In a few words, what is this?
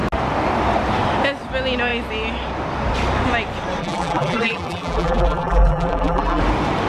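street traffic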